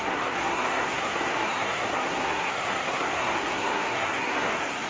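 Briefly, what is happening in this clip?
Steady rush of a shallow, rocky river running over boulders.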